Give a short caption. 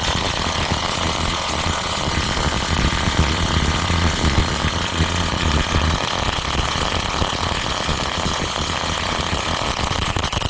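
CS Hunter .21 (3.5 cc) model diesel engine running steadily, set rich and under-compressed to keep its revs down while it is new and unrun.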